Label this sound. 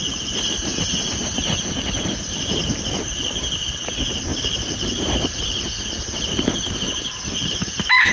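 junglefowl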